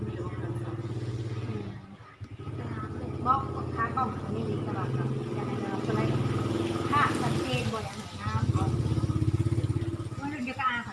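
Motorcycle engine running steadily close by, dropping away briefly about two seconds in and again about eight seconds in.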